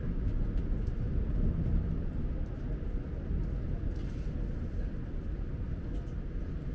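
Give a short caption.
Steady low rumble of a suspended monorail car heard from inside the cabin while it runs.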